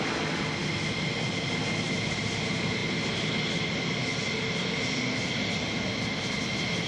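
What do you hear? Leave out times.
A-10 Thunderbolt II's twin General Electric TF34 turbofans, flying with a P-51 Mustang, passing overhead.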